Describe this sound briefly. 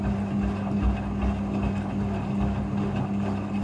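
Midea front-loading washing machine running during a rinse cycle: a steady mechanical hum with water sloshing and churning in the drum.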